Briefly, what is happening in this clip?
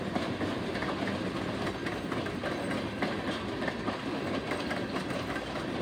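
Freight train tank cars rolling past: a steady rumble of steel wheels on rail, with many small clicks of the wheels.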